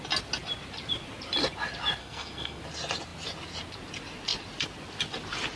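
Irregular sharp clicks and taps of small things handled in an open metal tin and on a split-bamboo floor, with a bird chirping briefly several times in the background during the first half.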